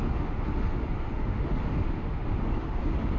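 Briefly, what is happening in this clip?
Wind rushing over the microphone on a moving Royal Enfield Himalayan motorcycle, with the bike's engine and road noise underneath.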